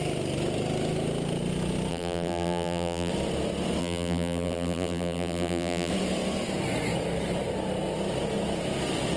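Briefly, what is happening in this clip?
Go-kart engine heard onboard at full race pace, its pitch rising and falling over and over as the kart accelerates and backs off through the corners.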